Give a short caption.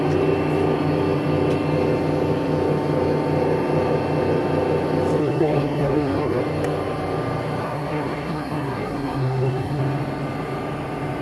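Accurshear 61356 hydraulic power shear idling, its 10 horsepower electric motor and hydraulic pump running with a steady hum of several held tones.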